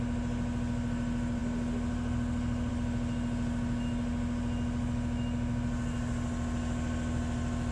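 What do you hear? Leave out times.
Aerial boom lift's engine running steadily with a strong steady hum.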